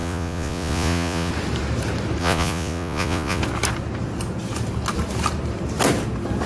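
Supermarket checkout handling: scattered clicks, knocks and rustles of groceries being moved and set down, over a steady low hum of the store. One sharper knock about five and a half seconds in.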